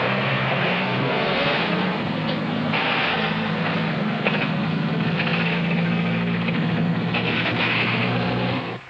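Engines of a column of WWII jeeps running steadily as they drive over rough ground, a continuous low drone that cuts off abruptly near the end.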